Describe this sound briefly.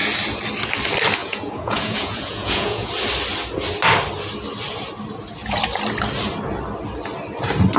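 Water being poured into a stainless steel pot of sugar to make syrup.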